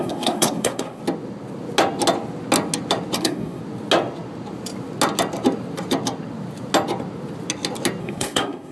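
Adjustable wrench clicking against a nut and the steel brake linkage of a lawn tractor as it is fitted and turned in short strokes. The sound is irregular sharp metallic clicks, two or three a second.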